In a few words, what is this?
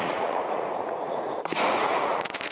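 fireworks cake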